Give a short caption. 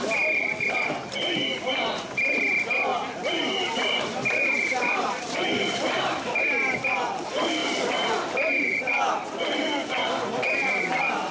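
Crowd of mikoshi bearers chanting "wasshoi, wasshoi" as they carry the shrine, over and over.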